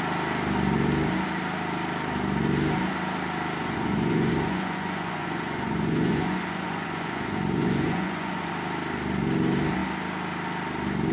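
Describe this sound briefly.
Grip 5.5 kVA petrol generator's 13 hp single-cylinder engine running.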